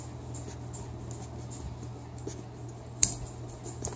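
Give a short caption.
A raccoon pawing and nosing at its toys: faint rustling and small plastic clicks and ticks.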